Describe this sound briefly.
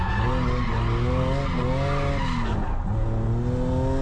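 BMW E30 drift car heard from inside the cabin while drifting.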